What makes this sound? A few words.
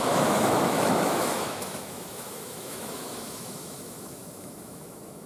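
waves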